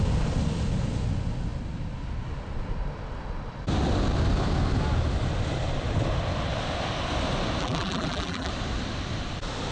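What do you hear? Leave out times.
Sea surf washing onto the shore, with wind rumbling on the microphone.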